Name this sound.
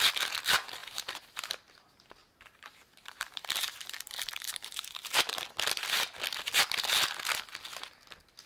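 card pack wrapper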